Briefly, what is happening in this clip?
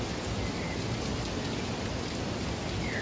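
A steady hiss of falling water.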